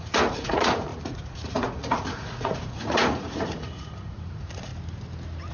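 Two sharp knocks about half a second apart, followed by several softer knocks and taps over the next few seconds.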